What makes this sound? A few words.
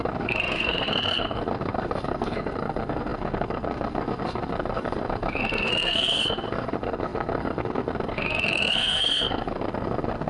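animal call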